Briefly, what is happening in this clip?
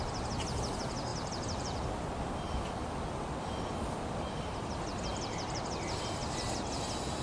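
Outdoor ambience: a steady low rumble.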